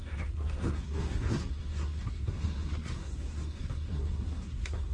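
Newborn puppies suckling at their mother's teats: scattered wet sucking and smacking clicks, with a brief high wavering squeak from a puppy just under half a second in. A steady low rumble runs underneath.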